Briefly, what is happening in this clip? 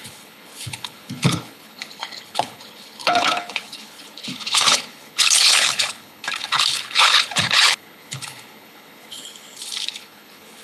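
Food being handled into a cooking pot: short knocks and rustles as a raw pork hock and whole vegetables are set in by hand.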